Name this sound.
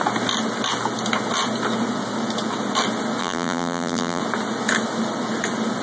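clicks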